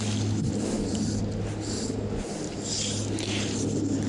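Fly line being pulled in by hand, making short soft rasping swishes several times, over a steady low hum, with a couple of small clicks.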